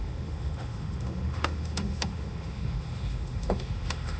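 A plastic ladle stirring vegetables and broth in a large metal pot, giving a few light clicks and knocks against the pot, over a steady low rumble.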